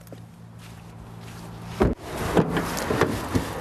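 A person climbing out of a small car's seat: coat and clothing rustling and shuffling, with a sharp knock about halfway through, then more rustling and smaller knocks as he moves about the open doorway.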